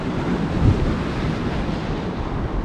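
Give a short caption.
Lake Superior waves washing and breaking over shoreline granite.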